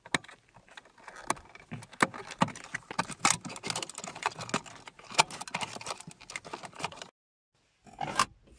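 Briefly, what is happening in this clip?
Plastic centre-console trim panel around a car's cigarette lighter socket being pried and pulled loose by hand: a busy run of plastic clicks, rattles and scrapes.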